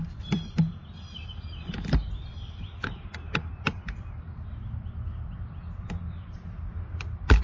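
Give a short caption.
Scattered light knocks and taps of wood and hand tools being handled.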